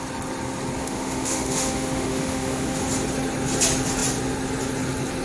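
Steady motor hum with a rushing hiss, like a small electric fan blowing on a charcoal grill fire, with a few faint crackles now and then.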